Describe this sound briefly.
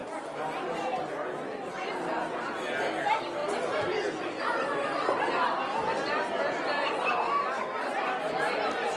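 A congregation's chatter: many people talking at once in overlapping conversations, no single voice standing out, carrying in a large room.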